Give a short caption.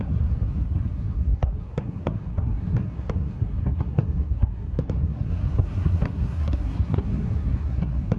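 Aerial firework shells bursting, with many sharp cracks and pops scattered throughout, under a heavy rumble of wind on the microphone.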